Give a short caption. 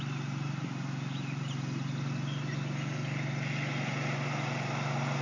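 Husqvarna HUV4414 utility vehicle's engine running at a distance, a steady low drone as it drives along a muddy track.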